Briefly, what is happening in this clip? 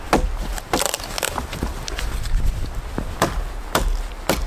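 An axe chopping into a small fallen conifer trunk.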